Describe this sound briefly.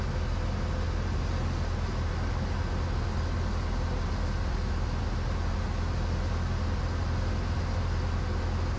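Cessna 172's piston engine and propeller droning steadily, heard from inside the cabin.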